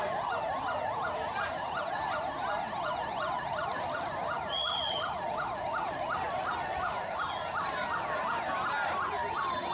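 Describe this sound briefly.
Emergency vehicle siren in a fast yelp.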